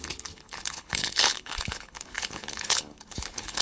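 Foil wrapper of a Pokémon card booster pack crinkling and tearing in irregular bursts as the pack is torn open and the cards are pulled out.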